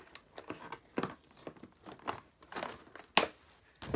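Plastic and cardboard toy packaging being crinkled and pulled apart by hand in irregular rustles and crackles, with one sharp snap about three and a half seconds in.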